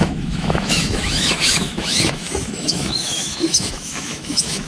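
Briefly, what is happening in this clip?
Small birds chirping in quick, high calls that rise and fall in pitch, repeated over and over.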